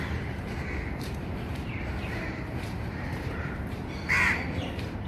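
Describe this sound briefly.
Crows cawing repeatedly.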